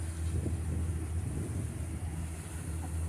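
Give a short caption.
Motorboat engine running steadily while under way, a low hum with the rush of wind and water over it.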